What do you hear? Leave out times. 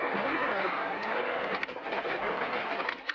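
Rally car's engine under hard acceleration, heard from inside the cabin.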